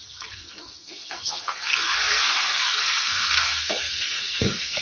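A steady hiss, like running or spraying water, sets in about one and a half seconds in and holds, with a few faint short chirps and knocks before it and a low thud near the end.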